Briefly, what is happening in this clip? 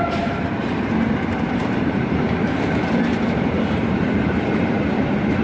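A freight train's hopper wagons rolling past close by, a steady rumble and clatter of wheels on rail.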